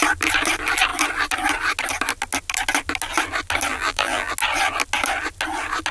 stirred mocha
Instant mocha (double choc mocha, to be precise) being stirred using a stainless steel teaspoon in a ceramic mug.
Recorded using a neumann TLM102 through a Focusrite Scarlett 8i6.
Some noise reduction applied in Adobe Audition.
coffee, cup, hot-chocolate, mocha, spoon, spoon-in-cup, spoon-in-mug-stirring, spoon-stirring, stir, stirring, stirring-hot-drink